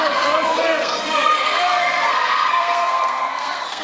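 Audience shouting and cheering, many voices overlapping.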